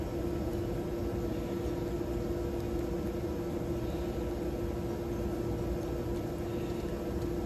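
Steady machine hum: a constant low tone over an even rumble, holding level with no change.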